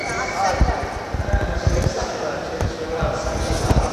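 Footsteps on a hard polished stone floor at a walking pace: dull low thuds, about two or three a second, with faint voices in the background.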